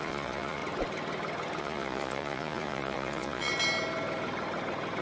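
Tractor engine idling steadily with a knocking rhythm. About three and a half seconds in there is a short pitched tone.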